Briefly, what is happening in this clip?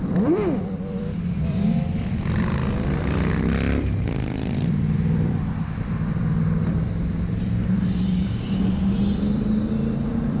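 Motorcycle engine running steadily under way.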